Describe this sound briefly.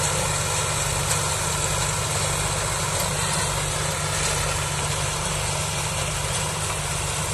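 Two diesel tractors, a John Deere 5050D and a Sonalika DI 47 RX, running steadily under load while their rotary tillers churn the soil: a continuous low engine drone that grows slowly fainter.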